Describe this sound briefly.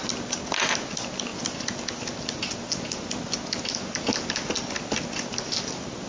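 Felt-tip marker tip being jabbed again and again into slime on a tabletop, working the ink in to dye it.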